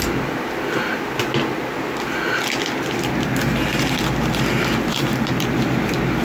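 Trading cards and foil packs being handled on a table: about half a dozen light clicks and rustles, the sharpest just before one and a half seconds in, over a steady low hum.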